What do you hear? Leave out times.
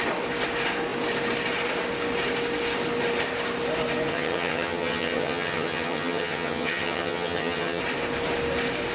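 Pagani 2550 plastic granulator running under load: a steady mechanical hum with a clear mid-pitched tone, over irregular clattering of polyethylene lumps being chopped and ground.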